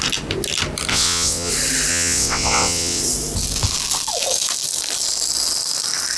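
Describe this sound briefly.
Glowing-hot knife blade melting through plastic toys.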